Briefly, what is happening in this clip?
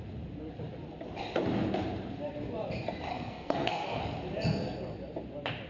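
Squash ball being struck by rackets and hitting the court walls: repeated sharp hits and thuds, with indistinct voices in the background.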